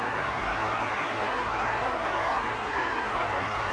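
Steady city background noise: a continuous hum of distant traffic.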